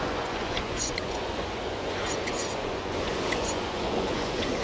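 Sea surf washing against rocks, with a steady rumble of wind on the microphone and a few faint, scattered ticks.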